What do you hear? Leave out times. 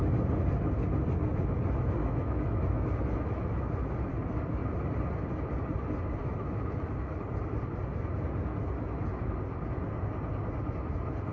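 Tram running, heard from inside the car as a steady rolling noise.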